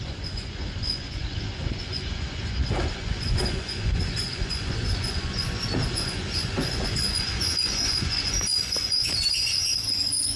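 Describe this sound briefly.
ER9E electric multiple unit rolling into the platform as it slows to stop.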